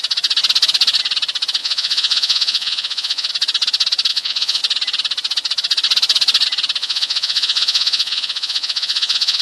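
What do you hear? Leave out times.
A flock of Eurasian tree sparrows chirping and chattering continuously in a dense, unbroken chorus: the sparrows' flock-gathering call, played as a lure to draw other sparrows in.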